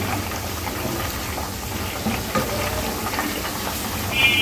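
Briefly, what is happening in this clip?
Chicken pieces frying in hot oil with a steady sizzle, while a wire mesh skimmer lifts them out.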